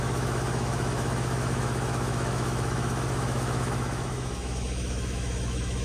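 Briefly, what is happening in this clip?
Eicher 3706 tractor's diesel engine running steadily while it pulls a fertiliser spreader and cultivator through the soil.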